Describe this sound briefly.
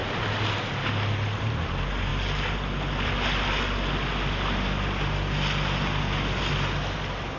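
Outboard motor running on a small boat.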